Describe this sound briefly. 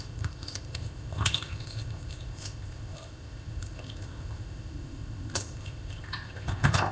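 Close-miked chewing of seafood.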